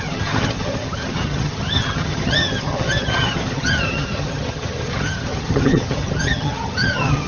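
Newborn puppies crying: faint, repeated short high-pitched cries, each rising then falling, about one or two a second. A single thump about five and a half seconds in.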